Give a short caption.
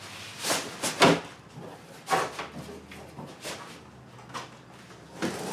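Fabric camouflage kayak cover rustling and crinkling as it is pulled and smoothed down over a plastic kayak hull. It comes in irregular bursts, with a few louder knocks of handling.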